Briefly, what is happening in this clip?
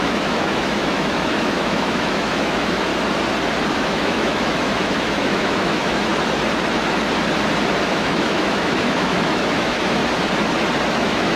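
Steady rain falling, an even hiss with no separate drop hits or changes in strength.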